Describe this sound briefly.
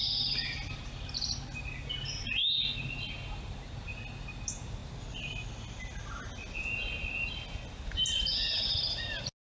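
Several songbirds singing and chirping in woodland, many short overlapping songs and trills, over a low steady hum.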